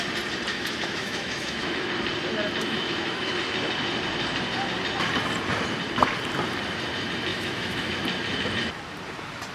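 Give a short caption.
Steady outdoor street noise, a continuous mechanical rumble with a faint high hum.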